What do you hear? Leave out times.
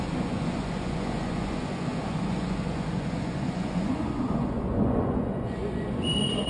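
Steady fizzing rush from an acid descaling bath as the cleaner reacts with limescale on ship cooler plates.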